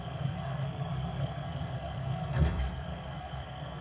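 Lennox SLP98UHV gas furnace running with a steady low hum from its draft inducer and blower. About two and a half seconds in comes a single dull pop as the burner shuts off after the call for heat is cancelled.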